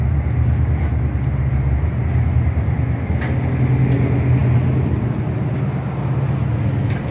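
Steady low mechanical hum of a machine running in the background.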